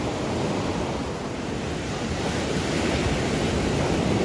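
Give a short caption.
Ocean surf breaking and washing up a sandy beach: a steady rushing that swells and eases as each wave comes in.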